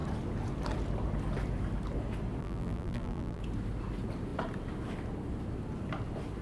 新港漁港, Chenggong Township - The quayside
The quayside, Very hot weather
Zoom H2n MS+ XY
Chenggong Township, Taitung County, Taiwan, 6 September